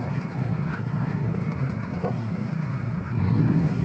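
Car engines running steadily at the start line, with one revving up near the end, over the chatter of a crowd.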